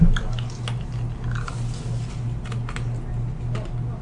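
Scattered light clicks and taps of hands working at a desk, with a small thump just after the start, over a low pulsing hum.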